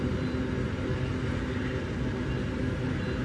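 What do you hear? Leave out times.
Empty iron-ore wagons of a long freight train rolling past at steady speed: a steady rumble of steel wheels on rail, with a faint steady hum underneath.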